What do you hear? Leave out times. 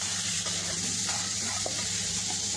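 Pieces of grilled onion and green pepper sizzling in hot vegetable oil in a frying pan, a steady hiss, with a few sharp clicks against the pan as they are stirred. A steady low hum runs underneath.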